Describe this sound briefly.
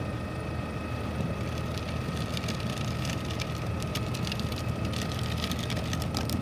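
Mack LR garbage truck idling at the curb.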